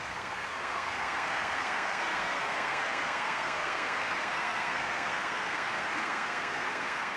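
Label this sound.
audience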